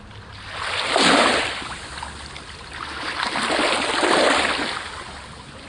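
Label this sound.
sea waves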